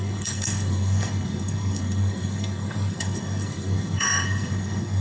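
Metal fork and spoon clinking against a plate of noodles: a few light clinks, then one louder clink about four seconds in.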